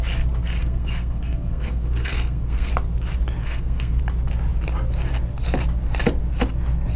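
Wire-pin slicker brush raking through a puppy's coat in quick repeated scratchy strokes, about two or three a second, over a steady low hum.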